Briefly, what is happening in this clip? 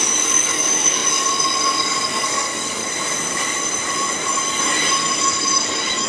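Heathrow Express Class 332 electric multiple unit, running as a double set, pulling into the platform and squealing: several steady high-pitched tones held over the rumble of the passing train.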